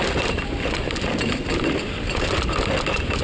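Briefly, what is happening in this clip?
Mountain bike riding over a rocky dirt trail: tyres crunching on gravel and dirt, with many quick clicks and rattles from the bike jolting over stones and roots.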